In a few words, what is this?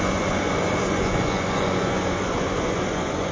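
motorcycle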